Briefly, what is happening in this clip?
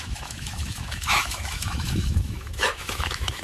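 American bulldog splashing through shallow river water and giving several short, excited whines and yips.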